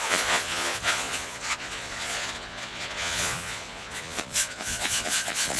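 Latex twisting balloons being handled, rubbing and squeaking against each other, with scattered small clicks that come more often in the second half.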